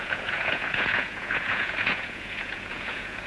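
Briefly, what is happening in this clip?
Horse galloping down a steep, brushy slope.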